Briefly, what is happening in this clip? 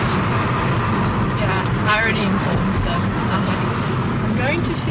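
Steady low road and engine rumble inside a moving car's cabin.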